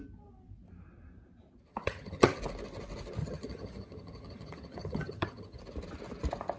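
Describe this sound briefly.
Paper flour bag rustling and crinkling as flour is tipped into a Thermomix's steel mixing bowl, with scattered sharp clicks and knocks of handling. A couple of short noises come first.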